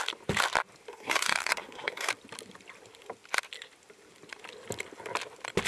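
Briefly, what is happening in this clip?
Water heard from underwater by a submerged camera.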